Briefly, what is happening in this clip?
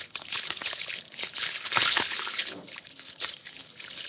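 A hand swishing and rubbing through watery concrete slurry in a plastic tub, gritty crumbled concrete scraping and water sloshing in repeated strokes with brief pauses.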